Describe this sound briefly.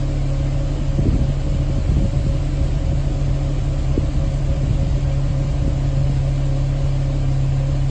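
Volkswagen Jetta MK5 2.5 inline-five on its stock two-muffler exhaust, running just after a cold start.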